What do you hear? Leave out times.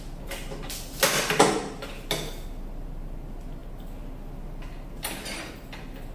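Irregular clicks, knocks and rattles of a lawnmower's steel handle, bolt and plastic clamping knob being handled and fitted into the mower's handle bracket, over a steady low hum.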